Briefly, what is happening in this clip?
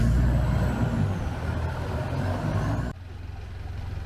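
Canal boat's engine running with a steady low drone as the boat travels along the canal.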